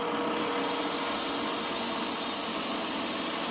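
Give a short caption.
Tile saw's motor and diamond wheel running steadily while a tungsten welding electrode, held in a cordless drill, is ground to a point against the wheel.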